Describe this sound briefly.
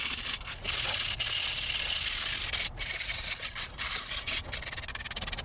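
Hand wire brush scrubbing loose surface rust off a steel bumper bracket, steady back-and-forth strokes with a few short breaks.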